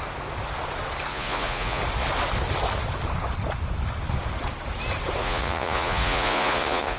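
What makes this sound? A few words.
ocean waves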